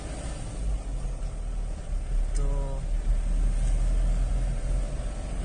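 Steady low rumble of a car's engine and road noise heard from inside the moving car, with a brief pitched sound about two and a half seconds in.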